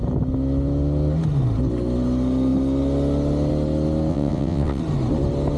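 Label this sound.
motorcycle engine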